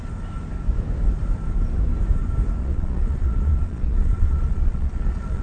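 Steady low rumble of a vehicle under way, with a faint steady whine above it.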